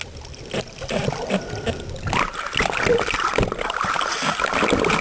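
Waterproof camera underwater picking up muffled water sound and knocks, then breaking the surface about two seconds in, with choppy sea water splashing around it.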